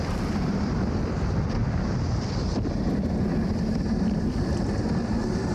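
Luge sled running fast down an ice track, heard from a camera mounted on the sled: a steady, loud rush of the runners on the ice mixed with wind over the microphone.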